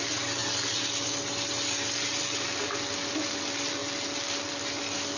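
Fusilli pasta in tomato sauce sizzling in a frying pan on the stove while a wooden spatula stirs it, with a few faint scrapes. A steady hum runs beneath.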